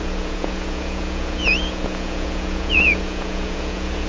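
Two short high squeaks, each dipping and rising in pitch, from the glass thistle tube on the skin of the forearm as the vacuum suction lets go, over a steady low hum.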